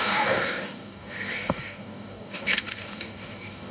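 A high hiss fades out in the first second. Then come a few faint, light clicks of a plastic N-gauge model train car being handled and picked up.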